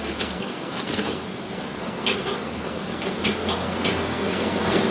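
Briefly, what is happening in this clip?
Dishes and metal utensils clinking and clattering at a street food stall: about ten sharp, irregular clinks over a steady background hiss.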